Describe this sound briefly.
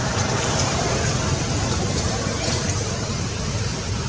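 A steady low rumble of outdoor background noise, with no distinct events.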